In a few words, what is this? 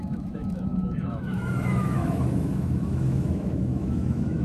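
roller coaster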